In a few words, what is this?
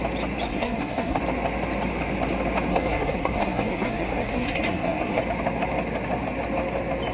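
diesel engine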